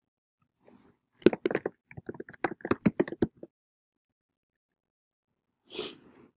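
Computer keyboard typing: a quick run of roughly a dozen key presses over about two seconds, then a single brief soft noise near the end.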